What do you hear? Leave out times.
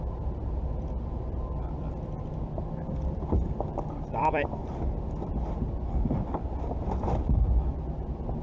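Handling noises of fishing gear in a kayak: scattered knocks and clicks of rod, reel and hull as a fish is reeled in and unhooked, over steady low background noise.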